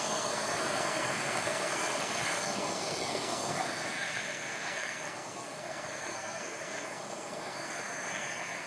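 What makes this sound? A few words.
blowtorch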